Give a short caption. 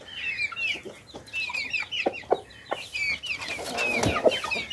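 Aseel chickens clucking, over a constant fast, high-pitched chirping, with a few sharp taps now and then.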